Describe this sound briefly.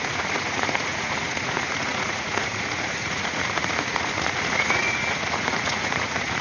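Steady rain falling on a pond's surface, a constant even hiss of drops hitting water.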